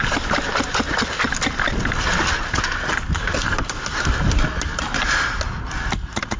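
Hurried footsteps and gear rattling over gravelly ground with scattered airsoft shots, then near the end a quick string of sharp airsoft rifle shots, several a second.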